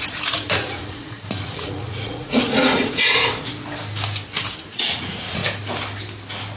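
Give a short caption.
Scattered clicks and clinks of fingers and fried banana fritters against a stainless steel plate, over a steady low hum.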